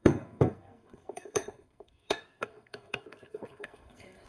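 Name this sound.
spoon and bowl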